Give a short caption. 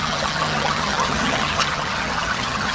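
Shallow mountain-stream riffle running steadily over rocks, with a steady low hum underneath.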